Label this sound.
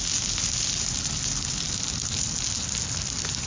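grill sizzle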